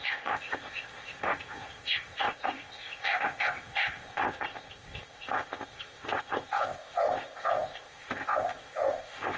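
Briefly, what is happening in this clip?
Alpine goat's horns knocking and scraping against dry tree branches as he rubs them to scratch an itch.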